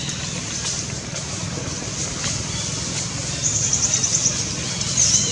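Steady low outdoor background rumble, with a few faint short high chirps and a brief rapid high trill about three and a half seconds in.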